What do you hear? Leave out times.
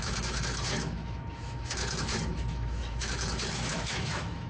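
Bell System No. 1 Crossbar telephone switch at work: bursts of relays and crossbar switches clicking and clattering as a call is set up through the line link, senders and markers, over a faint steady tone.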